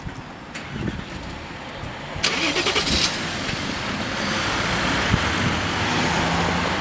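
Car traffic moving off across a level crossing: engines and tyre noise, with a car passing close about two and a half seconds in, after which the traffic noise stays steady and louder.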